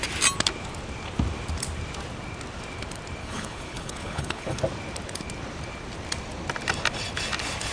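Seared flat iron steak laid down on a wooden cutting board, with a soft thud about a second in. Scattered light clicks and knocks sound over a steady low background hiss.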